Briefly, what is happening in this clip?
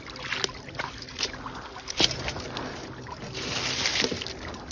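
Wire cage trap rattling and knocking as it is handled and levered with a kayak paddle, with a few sharp clanks.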